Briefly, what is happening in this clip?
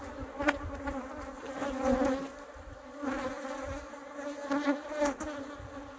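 Honeybees buzzing at a hive entrance: a continuous hum that swells and fades, with a few brief clicks. The bees are mobbing an intruding death's-head hawkmoth.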